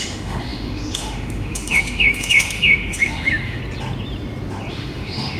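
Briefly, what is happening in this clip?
Chewing and crunching of sour green mango slices with small wet clicks.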